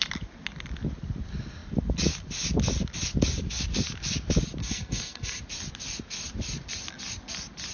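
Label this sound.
spray can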